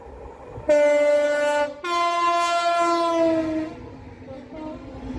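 Class 66 diesel locomotive's two-tone horn: a lower note for about a second, then a higher note held for nearly two seconds, falling slightly in pitch as the locomotive passes. After that comes the quieter rumble of the locomotive and car-carrier wagons rolling by.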